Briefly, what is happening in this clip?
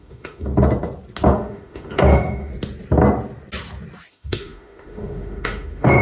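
Hands working at a tabletop: a few thunks.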